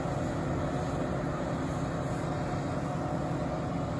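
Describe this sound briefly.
Claas self-propelled forage harvester chopping standing maize, its engine and chopping drum running steadily under load, with a tractor and silage trailer running alongside.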